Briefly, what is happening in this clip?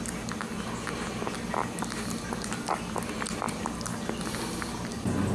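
Ten-day-old dachshund puppies suckling at their mother: faint, irregular wet clicks and smacks throughout.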